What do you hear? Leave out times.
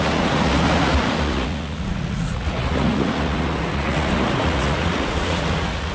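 Small sea waves breaking and washing up a sandy shore: a steady rush of surf that swells and eases.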